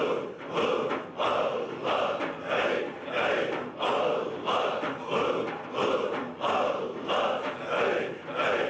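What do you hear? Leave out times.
A large group of men chanting dhikr together in a steady, pulsing rhythm, with frame drums beating along.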